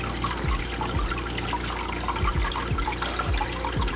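Fish feeding frantically at the water surface: about ten low, quick gulping plops and splashes, over a steady trickle of water.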